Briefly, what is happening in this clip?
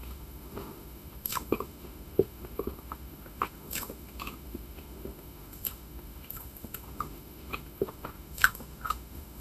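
Close-miked chewing of a mouthful of soft cake with cream, with the lips closed: irregular small wet clicks and smacks from the mouth, a few sharper ones among them.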